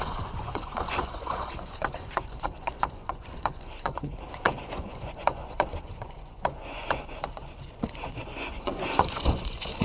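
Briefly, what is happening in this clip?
Sea water splashing and lapping against a small fishing boat's hull over a low steady rumble, with frequent sharp clicks and knocks from tackle and gear on board.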